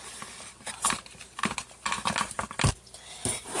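Plastic utensil clicking and scraping against a plastic tub as a slime mixture is stirred, in scattered light knocks, with one louder knock a little under three seconds in.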